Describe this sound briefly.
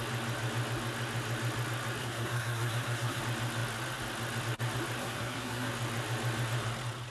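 Ford 4.6-litre V8 of a 2000 Mustang GT idling steadily, with an even pulse.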